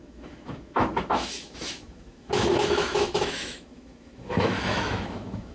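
Oven door and wire oven rack clattering as the rack holding a cast-iron skillet is pulled out, a louder metal rattle with a ringing tone about two and a half seconds in, then one heavy thud about four and a half seconds in.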